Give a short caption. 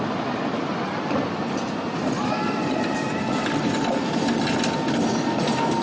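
Tatra T3 tram rolling through a street-track junction, its wheels clicking sharply over the crossings and rail joints.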